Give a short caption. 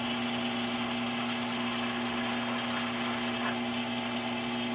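Mini lathe running steadily at constant speed during a reaming pass, its motor and spindle drive giving an even hum with a whine of steady higher tones.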